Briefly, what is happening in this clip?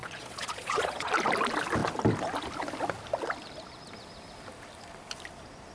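Canoe paddle strokes in calm water.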